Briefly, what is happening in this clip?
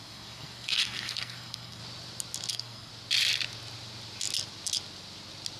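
Irregular plastic clicks and short rattles, some sharp and loud, from handling an airsoft M1911A1 pistol, its magazine and plastic BBs.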